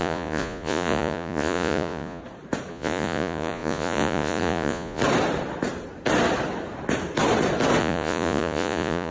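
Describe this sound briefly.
Aerial fireworks bursting in quick succession.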